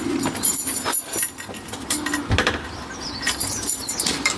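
Bunch of keys jangling in a hand, with scattered clicks and taps, as a key fob is held against a door entry panel.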